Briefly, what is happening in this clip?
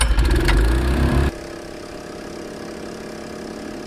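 Small gasoline engine of a portable water-transfer pump being pull-started.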